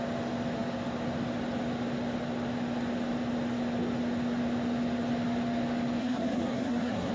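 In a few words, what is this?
machine hum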